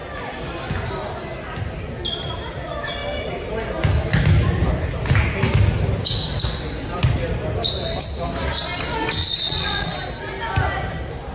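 Volleyball bounced on a hardwood gym floor, a run of thuds about every half second, with sneaker squeaks on the floor, in a large echoing gymnasium. Players' voices throughout.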